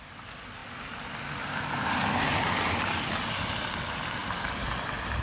Soundscapes > Urban
Car passing Recording 39
Cars, Road, Transport